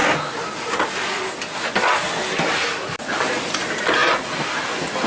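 A cleaning cloth wiping over a computer keyboard and a desktop: three short rubbing swipes about two seconds apart, the first the loudest.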